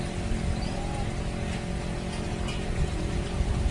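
Steady low rumble with a faint, even mechanical hum.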